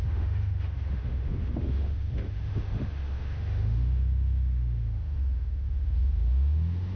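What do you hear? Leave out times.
Jeep engine running at crawling speed over trail ruts, its revs rising and falling several times as it is throttled through the washouts.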